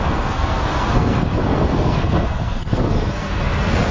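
Wind rushing over the microphone while riding a Sur-Ron X electric dirt bike down a city street, with a motor whine rising and falling in pitch about halfway through.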